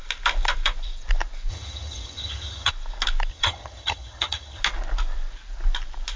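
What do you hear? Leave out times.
Paintball gunfire.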